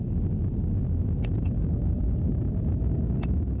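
Steady low rumble of a car driving, heard inside the cabin, with a faint click about one and a half seconds in and another near the end.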